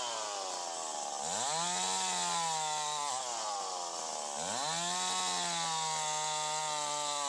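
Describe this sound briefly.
Ported Stihl 026 two-stroke chainsaw sawing through a dead maple log.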